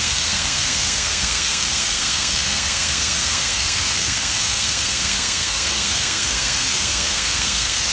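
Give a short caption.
Steady hiss with a low rumble underneath, unchanging throughout, with no distinct events.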